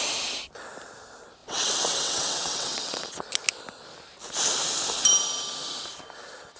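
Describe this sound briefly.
A person blowing into the valve of a Trekology Aluft UL80 inflatable sleeping pad by mouth.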